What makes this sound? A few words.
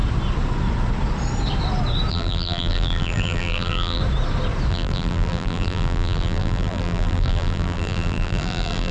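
siren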